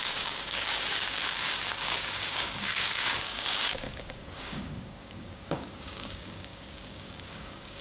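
Plastic cling film crinkling as it is pulled off a tub of risen dough, stopping abruptly about three and a half seconds in. After that, quieter soft sounds of hands pressing into the dough, with a single sharp click about five and a half seconds in.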